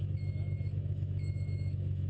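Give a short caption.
Race car engine idling steadily, heard from inside the stripped, roll-caged cabin.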